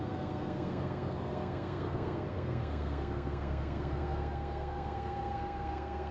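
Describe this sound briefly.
Inside a 2008 New Flyer D40LF diesel transit bus under way: the engine runs steadily with a thin whine that slowly rises, and the low engine note steps up and down several times.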